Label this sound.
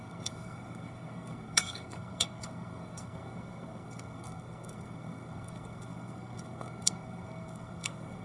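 eating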